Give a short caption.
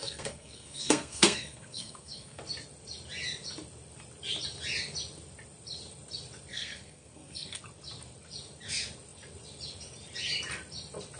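Small birds chirping over and over in short, quick calls.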